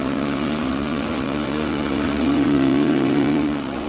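Small engine of the vehicle towing a plywood box trailer, running steadily; it speeds up a little past the middle, then eases off again near the end.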